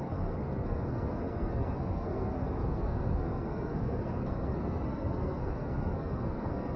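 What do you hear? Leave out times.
River water pouring over a weir and churning in the white water below it: a steady, unbroken roar with most of its weight in the low and middle range.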